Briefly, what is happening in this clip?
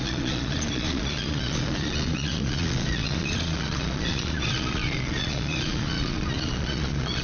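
Birds chirping: scattered short high chirps and quick falling whistled calls, over a steady low rumble.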